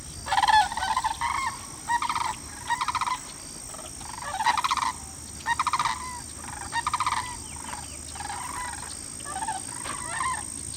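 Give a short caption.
A flock of sandhill cranes calling.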